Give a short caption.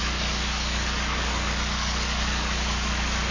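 Pressure washer running with a steady motor hum while its jet hisses against corrugated metal shed siding, blasting off moss and grime.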